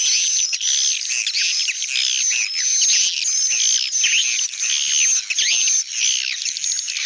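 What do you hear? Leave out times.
Recorded swiftlet lure calls of the kind played in swiftlet nest houses: a dense, unbroken stream of overlapping high twittering chirps from edible-nest swiftlets, a call track mixed with a roosting ('inap') track.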